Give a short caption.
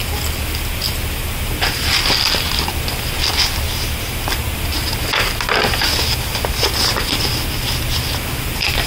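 Paper rustling and crinkling as the pages and tucked paper pieces of a handmade junk journal are turned and handled, with scattered sharp taps and clicks.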